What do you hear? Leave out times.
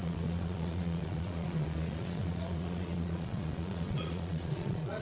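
Skewered chunks of fatty lamb sizzling over a charcoal grill, under a steady low rumble and hiss.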